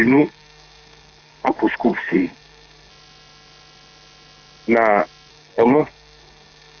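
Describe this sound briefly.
A steady electrical mains hum, with several short snatches of a voice over a telephone line breaking in.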